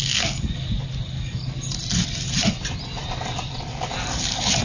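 Kitchen knife slicing through a fresh Kim Sung bamboo shoot on a thick wooden chopping block: three cuts about two seconds apart, each a short rasp ending in a knock as the blade meets the wood.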